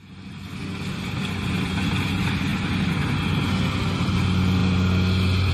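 Kubota DC-70 rice combine harvester running while it cuts the crop: a steady low diesel engine hum with the noise of its cutting and threshing machinery. The sound fades in over the first second or so, then holds steady.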